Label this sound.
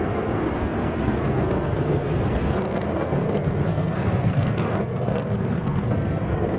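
jet engine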